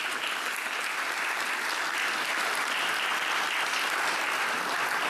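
Audience of several dozen people applauding, steady clapping.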